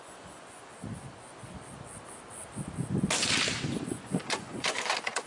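A suppressed .223 rifle fires one shot about three seconds in, a sharp crack with a short tail. Several quick sharp clicks follow about a second later.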